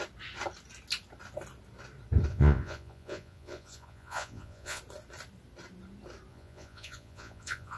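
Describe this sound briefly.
A person chewing and crunching raw vegetables close to the microphone.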